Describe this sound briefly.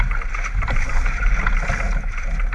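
Water rushing and hissing along the hull of a J24 sailboat heeled and sailing fast, with a low rumble under it. A few sharp knocks stand out.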